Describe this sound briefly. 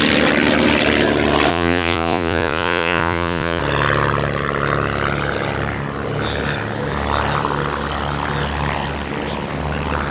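Van's RV-8 aerobatic aircraft's piston engine and propeller droning through a display pass.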